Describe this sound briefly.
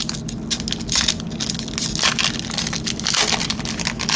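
Foil Pokémon booster pack wrapper crinkling and tearing as it is peeled open by hand.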